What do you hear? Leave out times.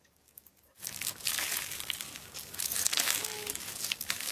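Slime squeezed and stretched by hand.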